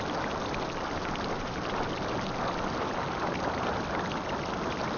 The biggest spurt in the background produces a lot of whiffs and splashes. Close to the recorder the mud produces a lot of tiny bubbles.
The audio has been cropped to eliminate plane's noises from the near airport.
No other modifications has been done.
TASCAM DR100 MKII
Manziana RM, Italy, October 2014